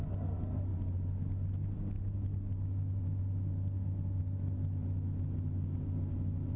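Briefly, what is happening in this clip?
Caterpillar 330 excavator's diesel engine running at a steady drone while the boom and bucket dig, heard from inside the cab.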